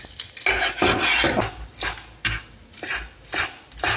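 Kitchen knife chopping cooked pork lung on a wooden cutting board: a series of irregular knife strokes, roughly two a second.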